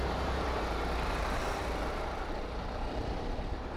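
A motorcycle riding through traffic: a loud, steady rush of wind and road noise over the engine's low drone.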